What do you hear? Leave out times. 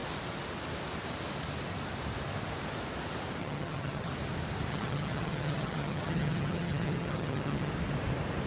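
Steady rain with rolls of thunder rumbling several times.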